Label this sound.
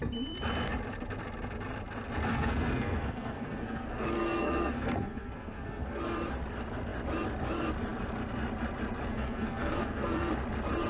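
outboard motor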